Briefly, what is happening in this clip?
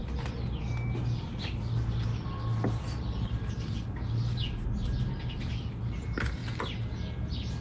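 Small birds chirping over and over in short high notes, above a low steady hum.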